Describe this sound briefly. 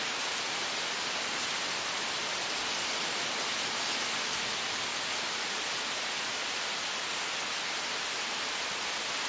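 Heavy rain falling steadily: an even, unbroken hiss.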